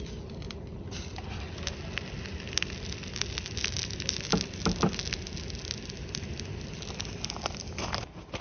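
Meat crackling and sizzling on the wire grill of a disposable cardboard smoking box, with clicks and knocks of metal tongs against the grate as the meat is lifted off. The crackling stops about seven and a half seconds in.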